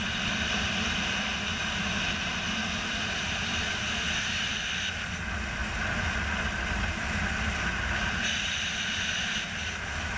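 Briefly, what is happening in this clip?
Airflow rushing over the camera's microphone during a wingsuit flight, a loud steady roar of wind.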